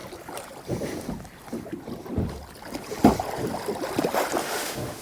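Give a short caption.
Water slapping and knocking against the hull of a small boat drifting on a choppy sea, with wind buffeting the microphone.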